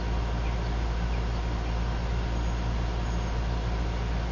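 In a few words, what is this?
air conditioner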